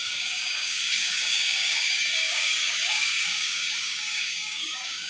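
Chalk scratching on a blackboard as words are written, over a steady background hiss.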